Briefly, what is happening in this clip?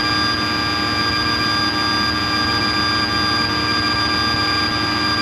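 Piper Cherokee's engine and propeller droning steadily in the cockpit on final approach.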